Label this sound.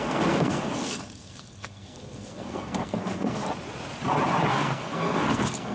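canoe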